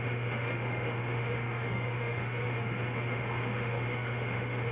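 Steady computer hum and hiss filling a quiet room recording, loud and unchanging, with a low drone and a higher whine held throughout.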